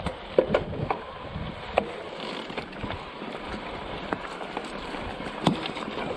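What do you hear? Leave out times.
Mountain bike riding over old railway sleepers and through tall grass: tyres swishing through vegetation while the bike knocks and rattles irregularly on the uneven track.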